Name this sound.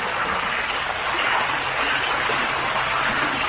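running water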